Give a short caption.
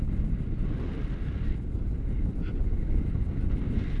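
Airflow buffeting a camera microphone held out on a selfie stick during a tandem paraglider flight: a steady, loud, low rumble of wind noise.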